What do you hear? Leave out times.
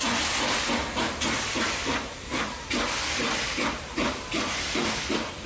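Steam locomotive starting away: a hiss of steam.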